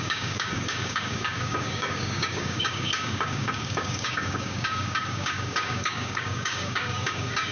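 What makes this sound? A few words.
spatula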